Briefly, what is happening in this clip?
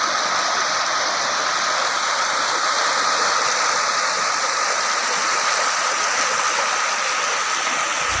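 Swollen, muddy river in flood rushing past an eroding sandy bank: a steady, unbroken rush of water.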